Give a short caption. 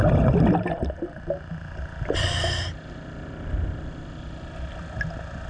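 A scuba diver's regulator breathing, heard underwater.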